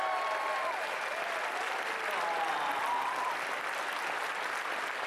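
Large audience applauding steadily, with a few voices calling out over the clapping.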